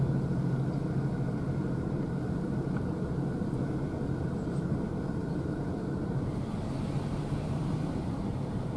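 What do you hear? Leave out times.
The 16-cylinder EMD two-stroke diesel of an FEC GP38-2 locomotive running at low throttle, a steady low hum, as the switcher backs its freight cars slowly along the track.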